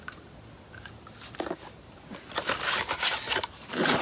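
Small cardboard box being handled, with a few faint ticks and then rustling and scraping as its contents are slid out. The loudest is a short sharp scrape about four seconds in.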